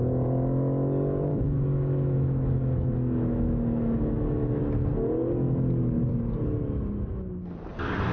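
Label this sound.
car engine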